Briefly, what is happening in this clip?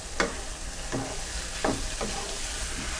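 Pork belly, chillies and onion sizzling in oil in a wok while a wooden spatula stirs and tosses them, with irregular scraping clacks of the spatula against the pan over a steady hiss.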